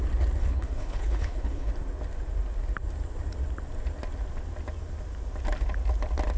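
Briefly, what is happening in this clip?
Wind buffeting the microphone and a steady road rumble while riding a Segway Ninebot ES1 electric kick scooter on asphalt, with scattered clicks and rattles.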